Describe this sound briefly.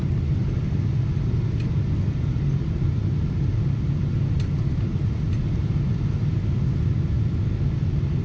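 Airliner cabin noise: a steady low rumble of the jet engines and rushing air, heard from inside the cabin as the aircraft descends on approach to land.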